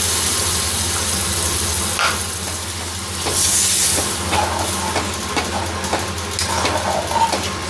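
Tamarind water sizzling in a hot pan of fried ginger-spice paste. The sizzle dies away, there is one sharp knock, a second short sizzle near the middle, then a metal spoon clinks and scrapes against the pan as the curry is stirred.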